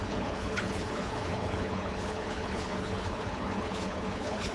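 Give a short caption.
Articulated tram standing still, with a steady hum from its onboard equipment: two steady tones over an even background noise.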